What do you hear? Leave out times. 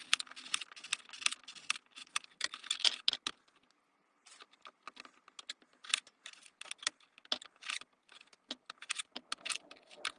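Kitchen knife slicing a carrot on a plastic cutting board.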